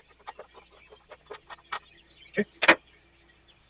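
Light clicks and taps of hands handling the VCR's parts and casing, with two louder clacks a little under three seconds in.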